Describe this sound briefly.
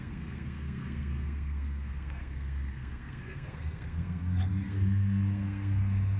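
Busy street traffic.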